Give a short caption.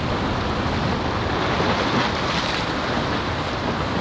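Waves and surf washing.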